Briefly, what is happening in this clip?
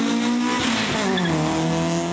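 Honda Civic engines revving hard under full-throttle acceleration.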